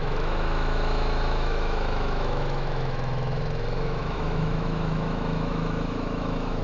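BMW G310GS's single-cylinder engine running at low revs, heard close up from the bike as it rolls slowly along a narrow lane. The pitch rises a little about halfway through, then settles again.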